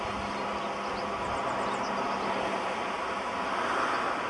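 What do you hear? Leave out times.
Road traffic passing.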